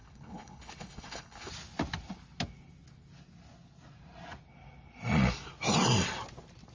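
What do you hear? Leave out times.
Handling noises inside a car: scattered light taps and clicks.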